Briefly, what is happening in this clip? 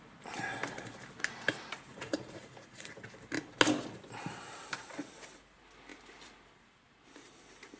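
Scattered clicks and knocks from a small metal tin and its plastic dispenser cap being handled with gloved hands on a wooden bench.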